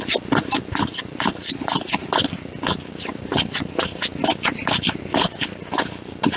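Baseball cards being flipped through one at a time: a quick run of faint, irregular clicks and swishes of card stock sliding against card stock.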